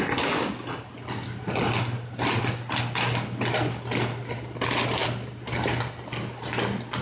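Plastic garment bag and clothing rustling and crinkling in short, irregular bursts as they are pressed into a soft suitcase.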